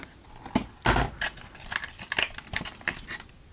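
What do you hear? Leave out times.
Cardboard toy box being opened and its packaging tray slid out: faint rustling and crinkling of cardboard.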